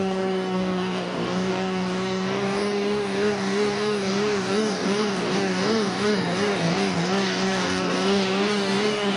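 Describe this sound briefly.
Turbocharged Cummins inline-six diesel of a Dodge Ram pulling truck running at full power while dragging a weight-transfer sled.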